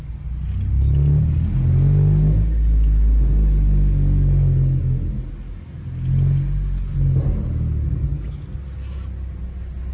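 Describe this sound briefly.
9th-generation Honda Civic Si's 2.4-litre four-cylinder running through a full 3-inch downpipe and exhaust, heard from inside the cabin. The revs rise and fall in about five long, loud surges with lower idling between them.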